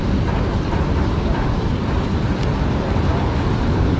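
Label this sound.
ambient noise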